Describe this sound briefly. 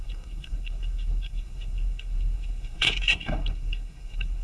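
Underwater sound of a lure being reeled through weeds past a submerged camera.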